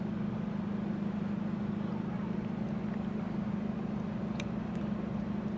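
Steady low hum with a hiss inside a car cabin, as from the car's running engine and air system. A few faint ticks come about four and a half seconds in.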